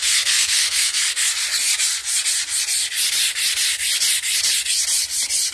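180-grit sandpaper on a hand sanding block rubbed quickly back and forth over a car body panel in 2K primer dusted with guide coat, about five or six strokes a second. Light-pressure block sanding that knocks the texture off the primer to get the panel flat.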